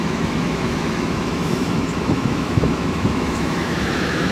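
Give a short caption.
Vehicle driving slowly in low gear through deep snow, heard from inside the cabin: a steady engine and tyre rumble with a few light knocks.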